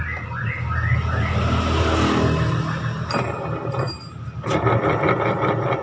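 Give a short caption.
Honda Vario scooter's engine idling with its CVT open and the drive belt off, a steady low rumble.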